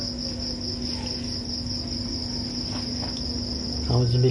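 Crickets chirping in a steady, evenly pulsing high trill, with a steady low hum beneath. A man's voice starts near the end.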